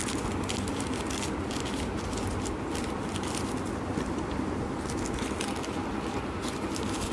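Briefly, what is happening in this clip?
Plastic packaging bags and paper wrapping rustling and crinkling in handling, in irregular spells with a few sharper clicks.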